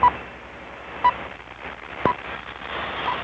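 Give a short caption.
Shortwave reception on 12 MHz through a Realistic DX-302 receiver.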